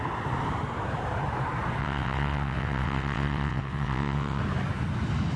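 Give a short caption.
Boeing 737 jet airliner's two turbofan engines at takeoff power through the takeoff roll and climb-out.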